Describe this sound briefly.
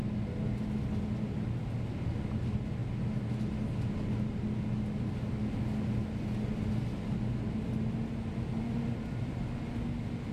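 Airliner jet engines running on the runway: a steady, loud rumble with a low hum that drifts slightly in pitch.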